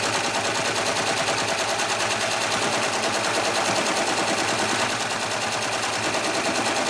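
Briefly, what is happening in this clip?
Kingmax PSM-5020 computerized heavy-duty pattern sewing machine stitching rapidly through thick sling webbing, a loud, fast, steady clatter.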